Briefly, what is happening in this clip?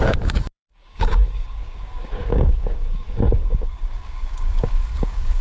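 Wind buffeting an action camera's microphone over the rush of a shallow rocky stream, with several sharp knocks from the camera being handled and steps on rock.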